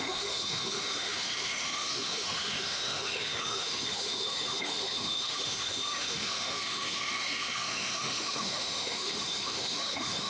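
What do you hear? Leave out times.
Band saw running steadily while blocks of wood are fed through its blade and cut.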